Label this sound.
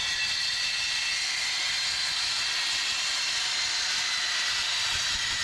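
grinder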